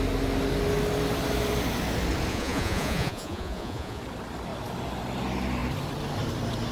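Road traffic: cars driving past on a city street, a steady low engine hum and tyre noise. About three seconds in, it drops suddenly to a quieter low traffic rumble.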